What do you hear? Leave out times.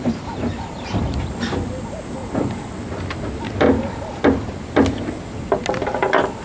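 Evening bush ambience at a waterhole.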